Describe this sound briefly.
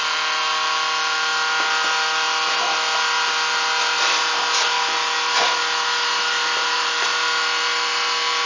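Steady whine of small electric motors running, several steady tones at once over a hiss.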